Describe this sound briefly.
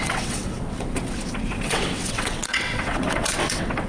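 Irregular clicks, taps and light rattles of metal and plastic parts being handled while a Macintosh TV's chassis is taken apart.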